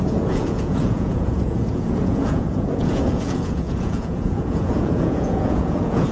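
Train running slowly over rough track: a steady low rumble of wheels and carriage, with irregular knocks and clanks.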